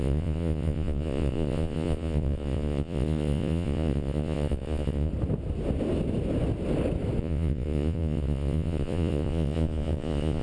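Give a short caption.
Wind buffeting the microphone of a body-worn action camera on a skier going downhill, a steady low rumble, with skis scraping over packed snow underneath.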